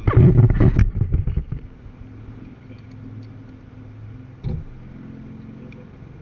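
Hand tools being handled over a metal socket set: a loud clatter and rustle about half a second in, then a few faint clicks as an extension and socket are fitted onto a ratchet, over a low steady hum.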